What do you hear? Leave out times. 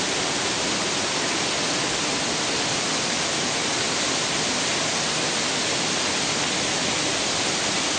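Water rushing steadily through the open top-gate paddles of a broad canal lock, pouring into the chamber as it fills.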